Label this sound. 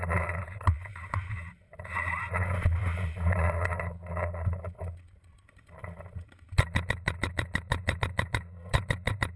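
paintball gun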